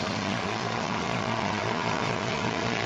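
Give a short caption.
Pack of pure stock dirt-track race cars racing around the oval, several engines running together in a steady, loud drone.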